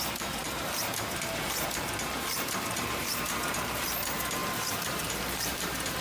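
F.L. Smith SO envelope machine running, turning out small coin envelopes: a fast, regular mechanical clatter over a steady low hum.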